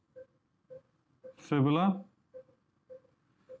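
One drawn-out hesitation 'uh' in a man's voice about halfway through, its pitch bending up. Otherwise faint, short, low beeps come about every half second.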